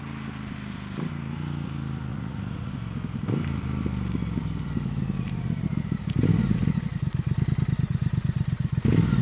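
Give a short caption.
Triumph Thruxton RS 1200cc parallel-twin engine through its stock, road-legal exhaust, growing steadily louder as the bike rides up close.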